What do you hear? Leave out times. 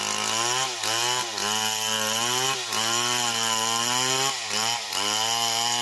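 Stihl MS 070 two-stroke chainsaw ripping lengthwise through a jackfruit log.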